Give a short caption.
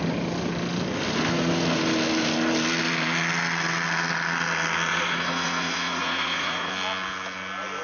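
Petrol engine (GP 123) of a large RC Extra aerobatic model plane going to full throttle for takeoff.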